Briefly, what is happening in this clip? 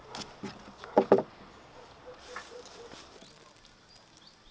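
Food-preparation handling sounds: a string of separate knocks, taps and clinks as vegetables, dishes and a knife meet wooden surfaces.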